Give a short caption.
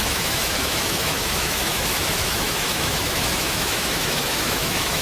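Steady rain falling, an even constant hiss with no single drops or gusts standing out.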